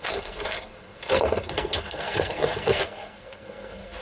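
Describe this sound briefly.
Hands handling and clipping a plastic filament guide tube onto a 3D printer's frame.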